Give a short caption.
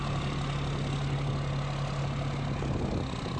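Fire truck engine running at a steady idle, with wind rumbling on the microphone.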